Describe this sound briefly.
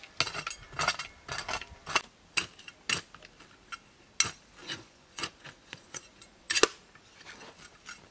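Folding shovel digging into stony soil: irregular sharp strikes and scrapes of the metal blade against dirt and rocks.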